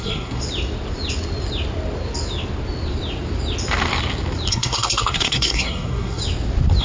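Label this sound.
bird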